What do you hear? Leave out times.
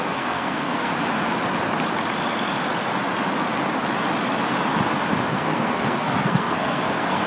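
Steady road traffic noise.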